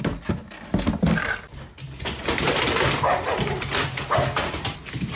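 A few sharp knocks in the first second and a half, then a small dog yapping and whining in quick succession.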